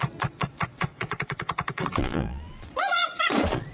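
A fist knocking on a wooden door: about twenty sharp raps in two seconds, coming faster and faster. A short wavering voice follows about three seconds in.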